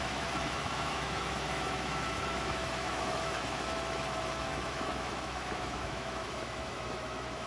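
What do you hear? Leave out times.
Kubota M5040 tractor's four-cylinder diesel engine running steadily under load as it drives a rear rotary tiller through flooded paddy mud. A steady whine rides above the engine note.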